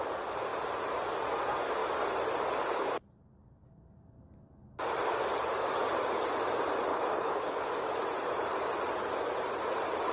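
Steady rushing noise of wind and surf on a beach, picked up by a phone lying on the sand. The noise drops away for about two seconds a little after two and a half seconds in, then returns just as before.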